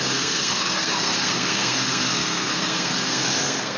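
Walk-behind concrete power trowel's small petrol engine running steadily while its blades float a wet concrete slab: a steady engine hum with a strong hiss over it.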